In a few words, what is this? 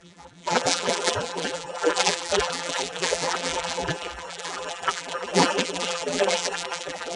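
water splashing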